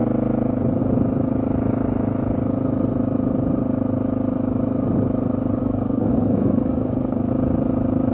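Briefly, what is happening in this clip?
Honda XR650L's single-cylinder four-stroke engine running while the bike is ridden on a gravel road.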